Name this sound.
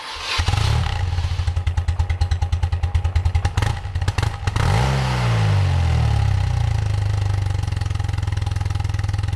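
motorcycle engine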